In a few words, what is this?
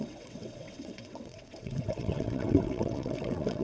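scuba bubbles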